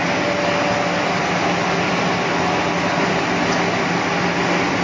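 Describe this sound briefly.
Snack-food extrusion production line running: a loud, steady mechanical whir and hum of motors, fans and conveyors, with a few faint steady tones running through it.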